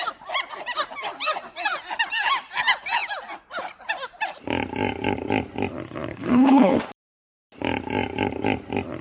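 High, quickly rising and falling squeals and chatter from macaques for about five seconds. Then a hippopotamus grunts and bellows, with a loud low call about six and a half seconds in and another at the end.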